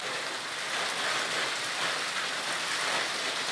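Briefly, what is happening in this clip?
Raindrops pattering and crackling on a car's windscreen, heard from inside the car.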